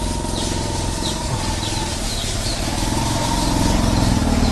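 Steady low background rumble with small birds giving short, high chirps every second or so.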